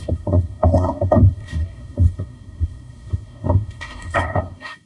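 A spoon stirring and scooping very thick pumpkin muffin batter in a glass bowl: faint, irregular scrapes and soft knocks, roughly three a second.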